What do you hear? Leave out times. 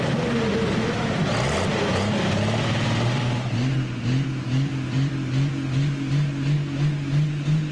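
Turbocharged diesel pulling-tractor engine run hard under full load, with a high turbo whistle climbing over the engine note.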